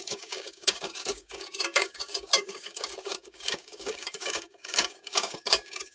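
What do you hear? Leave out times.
Metal parts of a rusty pressed-steel Tonka toy bulldozer clinking, knocking and scraping as they are handled and pried apart by hand during disassembly. It is a long run of irregular clicks and knocks.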